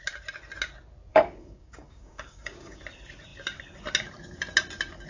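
A thin wooden stick stirring silicone through acrylic paint in a small cup: faint scraping and clicking against the cup's sides, with one louder knock just under one and a half seconds in.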